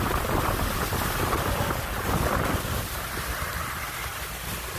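Wind buffeting the microphone over the rush of water and the engine rumble of a sportfishing boat under way. The lower rumble eases about three seconds in.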